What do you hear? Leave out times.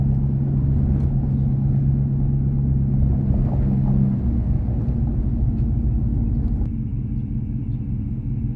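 2003 Dodge Ram's 5.7-litre Hemi V8 running as the pickup drives slowly, heard from inside the cab: a steady low engine rumble.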